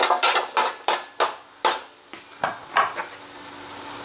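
Raw sweet potato fries clattering against a metal roasting tin as they are tossed by hand in oil: a quick run of knocks for about two seconds, then a few scattered ones.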